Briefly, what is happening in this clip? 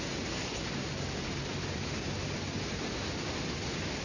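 Steady rush of creek water, an even hiss with no change.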